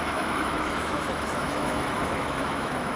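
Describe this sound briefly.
Škoda 15T low-floor articulated tram passing close by on street track.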